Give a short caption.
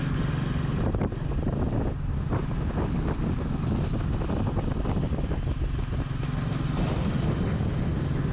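Vehicle engine running steadily, heard from aboard while riding, with wind and road noise mixed in.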